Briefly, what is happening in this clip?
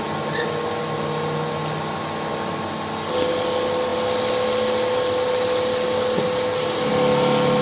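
Automatic CNC wood lathe turning small wooden parts, running steadily with the cutting noise of the tool on the wood.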